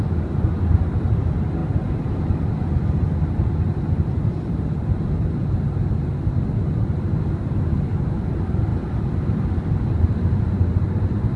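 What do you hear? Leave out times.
Steady low rumble of a car cruising on a freeway: tyre and engine noise heard from inside the cabin.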